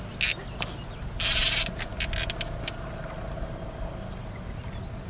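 A boat motor hums steadily at low pitch, with a thin whine over it for a second or so. A brief hiss and a few short sharp clicks come about a half to two and a half seconds in.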